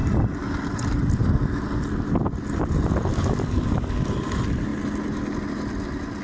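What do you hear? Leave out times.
Heng Long Leopard 2A6 radio-controlled model tank driving over gravel: a steady hum from its electric drive and running gear.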